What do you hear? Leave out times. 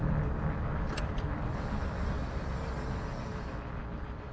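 Trek Farley 5 fat bike's 5-inch tyres rolling on a paved trail at about 10 mph.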